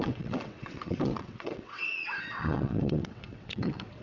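Footsteps on a wooden deck walkway, about three steps a second, with a brief high, falling call about two seconds in.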